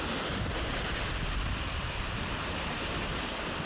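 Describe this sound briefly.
Small surf waves washing onto a sandy beach, with wind buffeting the microphone.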